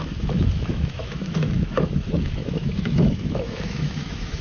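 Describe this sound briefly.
Sliced paua (abalone) and pieces of fish sizzling in oil in a frying pan on a portable gas stove, with a wooden spatula stirring and knocking against the pan in scattered clicks.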